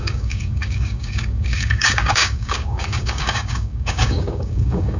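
Hands handling a small clear plastic parts box and accessories in a hard plastic pistol case: a few light plastic clicks and taps, the sharpest about two and a half seconds in, over a steady low hum.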